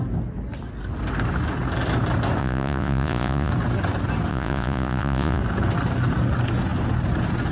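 Six-wheeled hybrid robotic ground vehicle driving on pavement: a steady mechanical running sound with a low hum, louder and fuller from about a second in.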